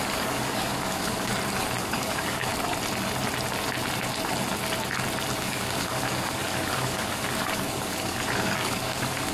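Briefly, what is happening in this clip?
A pot of kimchi nabe hotpot broth boiling steadily, with a continuous bubbling hiss and scattered small pops, over a low steady hum.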